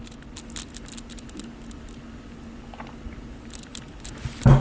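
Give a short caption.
Bicycle rolling over a rough gravel track: faint, irregular crackle and small clicks of gravel under the tyres.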